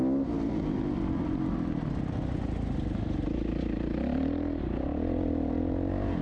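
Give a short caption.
Motocross dirt bike engines revving hard and backing off, the pitch rising and falling over and over as the throttle opens and closes.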